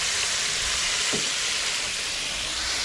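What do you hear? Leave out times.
Battered grouper fillets deep-frying in hot oil in a pan, a loud, steady sizzle.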